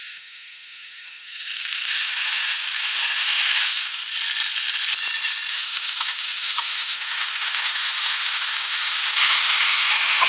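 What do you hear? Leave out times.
Food frying in a small nonstick pan on a portable butane canister stove, turned with chopsticks.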